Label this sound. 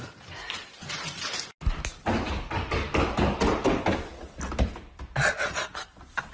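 pet paws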